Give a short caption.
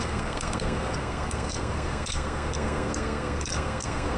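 Light, sharp clicks and taps of fingers handling a Tomica die-cast toy car and its wheels.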